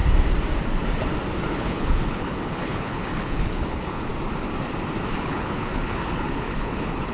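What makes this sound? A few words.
wind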